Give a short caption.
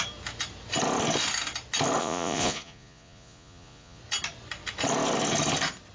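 Homelite EZ Automatic two-stroke chainsaw being pull-started: several short pulls on the recoil starter.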